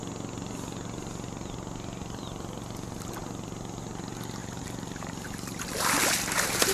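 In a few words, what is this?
fish splash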